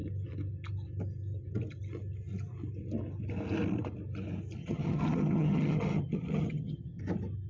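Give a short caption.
Fingers scraping and crunching thick powdery frost inside a freezer.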